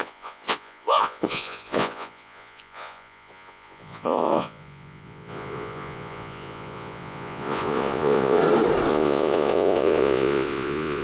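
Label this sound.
snowmobile engine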